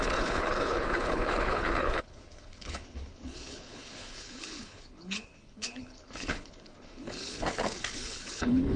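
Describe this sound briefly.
Steady rushing wind and road noise from riding an electric drift trike at top speed on pavement.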